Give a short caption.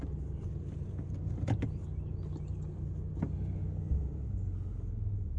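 Toyota's engine running steadily, heard from inside the cab, with scattered sharp clicks and knocks from a hand-cranked manual window winder and other handling of the cab controls.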